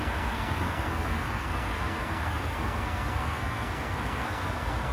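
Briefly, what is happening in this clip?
Steady city street traffic noise, a continuous low rumble of passing vehicles.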